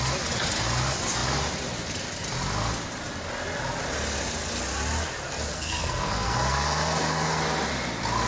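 A motor vehicle's engine running at low pitch, rising and falling as it revs, over a steady rushing background noise.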